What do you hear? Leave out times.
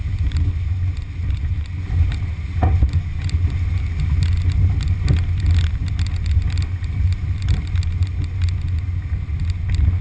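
A 1974 VW Beetle's 1600cc air-cooled flat-four engine is driving the car steadily up a rutted mud lane, heard as a continuous low rumble mixed with wind on the microphone. Scattered knocks come from the car jolting over the ruts.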